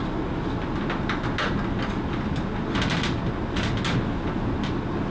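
Scattered clicks and light knocks of a screwdriver and a small plastic case fan being fitted to a perforated metal TV back panel, about five in all, over a steady low hum.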